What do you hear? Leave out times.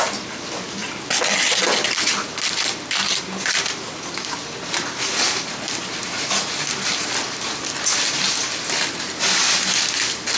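Close-up eating sounds: chewing, with a fork clicking and scraping at steak in a plastic takeout bowl.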